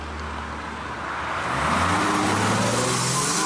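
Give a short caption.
Nissan GT-R engine blipping, with a run of sharp exhaust pops and cracks.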